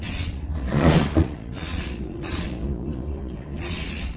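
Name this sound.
spray paint can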